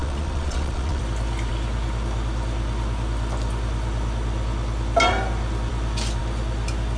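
Hot water poured from a small saucepan into a ceramic mug, a soft trickle over a steady low hum. A single ringing clink comes a little past halfway, and a few light spoon ticks follow near the end as the instant coffee is stirred.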